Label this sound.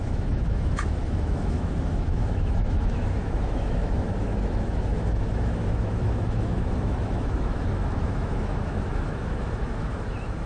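outdoor ambience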